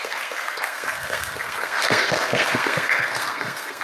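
Audience applauding: a room full of hands clapping, swelling about halfway through and dying down near the end.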